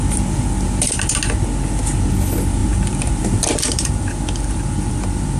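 Small screwdriver tightening a wire terminal screw on a wall light switch: two short bursts of clicking, about a second in and again around three and a half seconds in, against a steady low hum.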